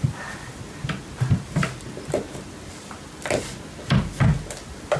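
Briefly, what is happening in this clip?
Knocks and clatter from a wooden chest of drawers as a baby rummages in an open drawer and pulls on it.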